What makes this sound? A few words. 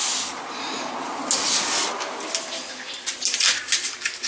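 tape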